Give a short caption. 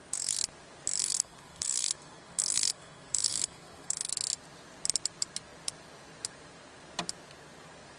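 Doxa SUB 1000T Professional's unidirectional diving bezel being turned by hand, its ratchet clicking.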